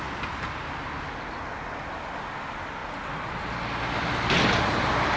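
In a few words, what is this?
jet engine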